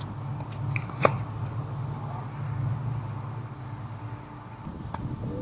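Tennis ball struck by a racket with a sharp pop about a second in, with a few fainter pops of bounces and hits farther off, over a steady low rumble.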